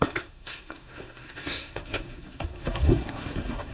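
Handling noise as a foam board-game insert is lifted out of its cardboard box and held up: sharp clicks and knocks, rustling and scraping, and dull bumps about three seconds in.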